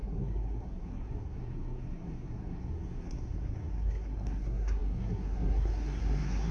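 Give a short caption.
A steady hum of several fixed tones over a low rumble, like a small motor or electrical appliance running in the room.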